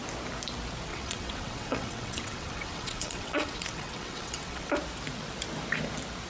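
A newborn puppy making a few short, soft mouth clicks and swallowing sounds, four in all, with a feeding tube in its mouth as milk is pushed down it from a syringe. Under them runs a low steady room hum.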